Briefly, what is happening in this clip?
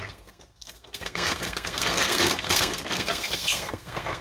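Crinkling and rustling of a plastic vacuum-seal bag being pulled open and handled, in a run of irregular crackles.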